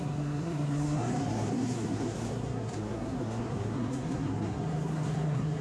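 Bus engine with a leaking exhaust droning, heard from inside the bus. About a second in the steady low drone breaks into wavering, shifting pitches as the engine speed changes, then settles back to the steady drone near the end.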